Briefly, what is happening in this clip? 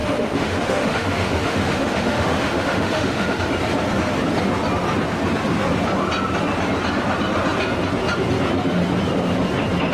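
Steady rattling and rushing noise of a theme-park ride boat travelling along its water channel.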